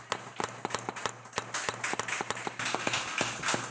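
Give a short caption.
Small hammer tapping a steel chasing punch along a copper sheet set in rosin pitch.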